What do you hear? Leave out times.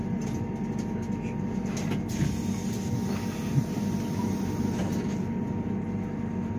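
Steady hum inside an Ursus CS12E electric bus standing still.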